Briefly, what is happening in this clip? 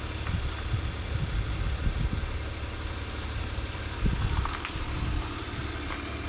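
Claas Arion 650's 6.8-litre six-cylinder diesel engine idling steadily.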